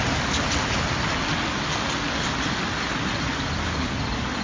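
Steady road traffic noise from passing cars, a low even rumble, with a few light clicks in the first second.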